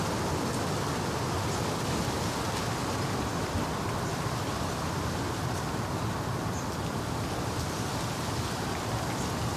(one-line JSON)
{"title": "Immerath, Erkelenz, Germany - Leaves blowing beside Immerath church", "date": "2012-11-01 13:47:00", "description": "Immerath is a condemned village. In around 5 years the massive Garzweiler mine will swallow this land and the motorway nearby. People are already negotiating compensation with the company concerned (RWE AG) and moving out. 4 centuries of its history will disappear utterly to exist only in memory.", "latitude": "51.05", "longitude": "6.44", "altitude": "96", "timezone": "Europe/Berlin"}